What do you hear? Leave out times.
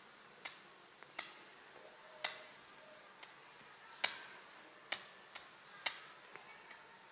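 A polished black shaligram stone knocked against a metal coin: about nine sharp clinks at uneven intervals, each with a short high ring.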